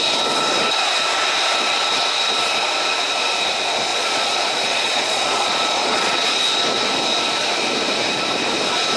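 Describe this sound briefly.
F-35 Lightning II fighter jets taxiing in formation, their engines running with a steady high turbine whine over a broad jet rush.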